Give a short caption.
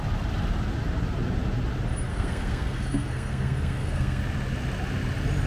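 Steady road traffic on a busy city street, with vehicle engines rumbling low.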